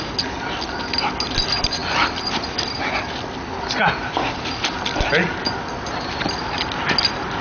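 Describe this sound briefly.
American bulldog making short, scattered vocal sounds during rough play with a toy.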